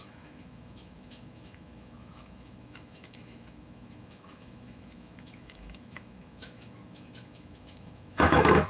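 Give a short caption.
Mostly very quiet, with a few faint ticks as chopped pecans are sprinkled onto batter.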